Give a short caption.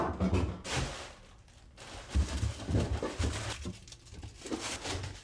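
Rummaging through cabinets and drawers: cupboard doors and a drawer opening and closing, with bottles and small objects knocking and clattering in irregular clicks and thuds.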